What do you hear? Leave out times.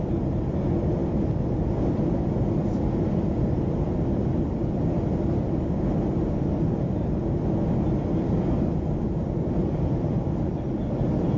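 Steady, low rumble of cabin noise inside a Boeing 737-500 in flight, from its CFM56-3 turbofan engines and the air rushing past the fuselage, heard from a window seat beside the wing.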